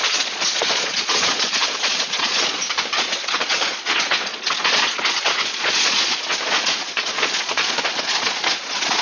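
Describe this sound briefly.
Horses' hooves walking down loose stone scree: a steady, dense clatter of stones shifting and clinking underfoot.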